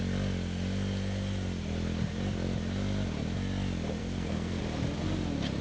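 Vehicle engine revving up and down repeatedly under load, the throttle held open to keep it from stalling while it pushes through a river crossing.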